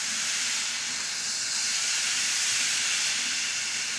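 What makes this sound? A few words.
steam locomotive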